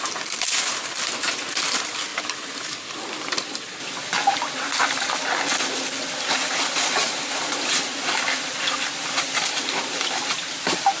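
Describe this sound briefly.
Dry twigs and vines snapping and cracking by hand amid rustling brush: irregular sharp cracks, a few of them loud, over a light hiss.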